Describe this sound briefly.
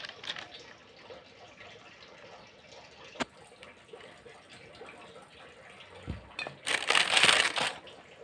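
Aerosol cans and loose plastic wrapping handled in a cardboard box.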